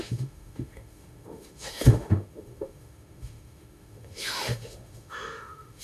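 Wet squelches and dull knocks from raw cow tripe being handled and its membrane peeled away in a stainless steel sink. They come in scattered short bursts, the loudest about one and a half seconds in.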